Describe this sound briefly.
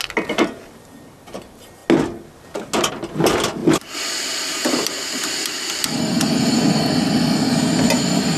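Gas camp stove being lit: scattered clicks and knocks as it is handled.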